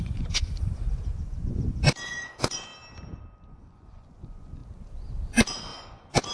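Gunfire on steel targets: bullets striking steel plates, each hit ringing out with a metallic clang. Four loud strikes come in two pairs, about one and a half seconds in and again near the end, with fainter cracks just after the start.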